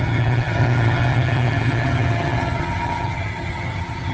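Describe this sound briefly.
ST44 'Gagarin' diesel locomotive (Soviet M62 type) approaching with its engine running under load.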